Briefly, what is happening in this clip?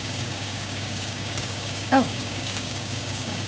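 Chicken satay skewers basted with sweet soy sauce sizzling in a non-stick frying pan.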